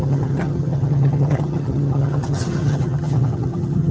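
A steady low hum with a few small clicks and a brief rustle, about half a second, a second and a half and two and a half seconds in: handling noise as the camera and the diecast model are moved.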